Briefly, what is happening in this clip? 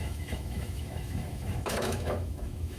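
A frying pan of whole boiled eggs being shaken and handled on the stove.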